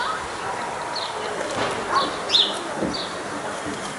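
Short high bird chirps, a handful scattered through, with a couple of soft low clucks from brown laying hens foraging close by.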